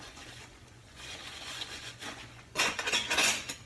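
Objects being handled on a kitchen counter: a faint rustling from about a second in, then a brief cluster of louder knocks and rustles about three seconds in.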